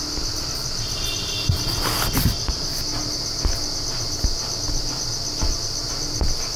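Steady, high-pitched background chirring of insects, finely pulsed, with a few faint clicks.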